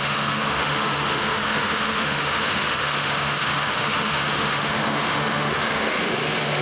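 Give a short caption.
BK 117 B2 air-rescue helicopter lifting off and climbing away, its twin turboshaft engines at full power. The rotor beats steadily over the turbine whine.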